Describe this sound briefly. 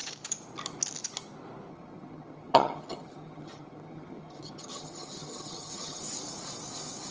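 A pump oil can clicks several times as it squirts oil onto 1000-grit wet sandpaper.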